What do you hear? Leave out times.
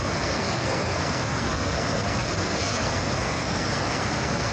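Chenab River in flood: fast, muddy floodwater rushing past with a steady, even noise.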